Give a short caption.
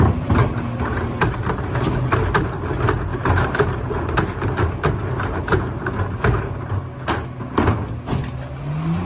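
Mack LR rear-loader garbage truck's diesel engine idling steadily while plastic carts are tipped into the McNeilus hopper, with repeated knocks and clatter of carts and falling recycling.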